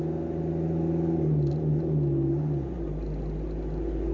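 Truck engine running, heard from inside the cab as a steady hum. The engine note changes about two and a half seconds in, with a deeper rumble taking over.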